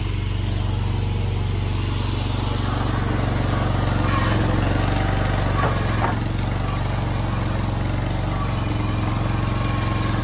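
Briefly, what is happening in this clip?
The small gasoline engine of a Boxer 427 mini skid steer runs steadily. It is fitted with a freshly cleaned carburettor and a new muffler.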